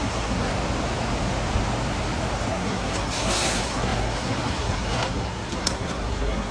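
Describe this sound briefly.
Metal tent pegs being hammered into the ground.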